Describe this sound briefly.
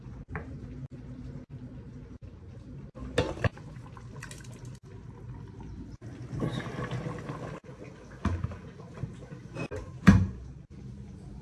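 Kitchen handling sounds while steaming couscous in a stainless steel couscoussier: scattered sharp metal knocks as the steamer basket, pot and ladle are handled.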